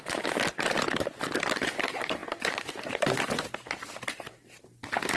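A mailed package's wrapping crinkling and rustling as it is handled and a rubber band is worked off it. The rustling is irregular and stops briefly a little after four seconds in.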